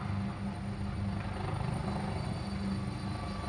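Helicopter in low flight, its main rotor beating steadily with the engine note underneath.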